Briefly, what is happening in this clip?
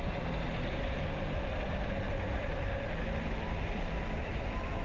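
Wind buffeting the microphone of a moving bike, a steady rushing roar with a whine that wavers slightly in pitch.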